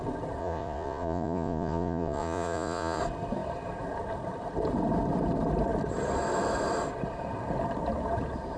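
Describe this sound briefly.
Scuba diver breathing through a regulator underwater, heard through the camera's housing.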